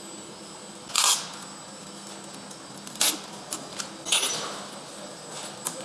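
Four short rasping noises over a steady workshop hum: gloved hands working a rubber sealant strip and tape onto the steel rim of a battery case.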